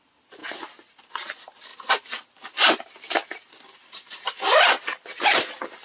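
Zipper on a Vans backpack being pulled open in a series of short, rasping pulls, the longest and loudest about two and a half and four and a half seconds in.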